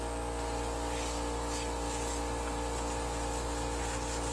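A steady machine drone holding one pitch throughout, made of several fixed tones. Faint rustling of a paper towel wiping a plastic air filter cover comes and goes over it.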